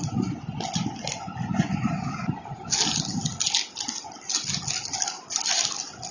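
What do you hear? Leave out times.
Clear plastic wrappers crinkling and rustling as small packs are handled, with many irregular crackles and clicks.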